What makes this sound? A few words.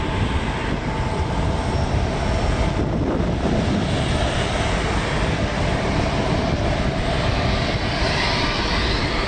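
train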